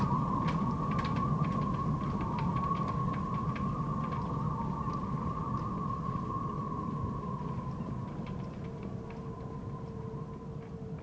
lemmer, vuurtorenweg: marina - the city, the country & me: marina
wind blows through sailboat masts and riggings
the city, the country & me: june 21, 2011